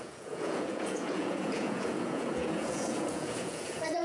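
Hard plastic wheels of a ride-on toy car rolling across a tiled floor: a continuous rattling rumble with scattered clicks, starting about half a second in, as the car approaches.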